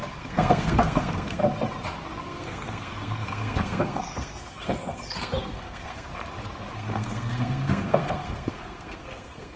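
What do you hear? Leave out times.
A 1951 BUT 9611T trolleybus reversing slowly over cobbles.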